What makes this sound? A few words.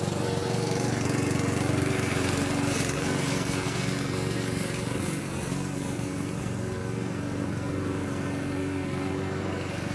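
lawn mower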